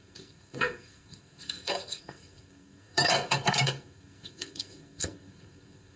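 A metal spoon knocking and clinking against the plastic bowl of a mini chopper while a plastic mustard squeeze bottle is handled. A few scattered clicks, with a louder cluster of knocks a little past the middle.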